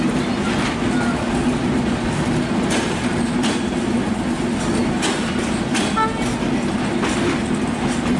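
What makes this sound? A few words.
passenger train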